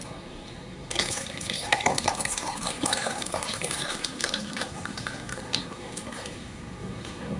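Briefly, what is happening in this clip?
Water poured from a plastic bottle into a drinking glass.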